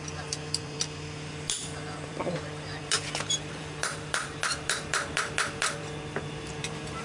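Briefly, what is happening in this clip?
Hand hammer striking a knife blade made from a piece of brake disc rotor on a steel post anvil.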